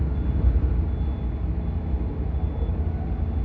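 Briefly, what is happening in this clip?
Heavy engine running steadily at a low, even pitch.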